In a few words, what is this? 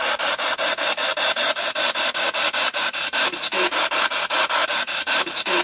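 spirit box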